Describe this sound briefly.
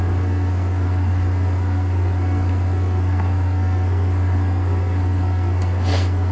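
A steady low hum throughout.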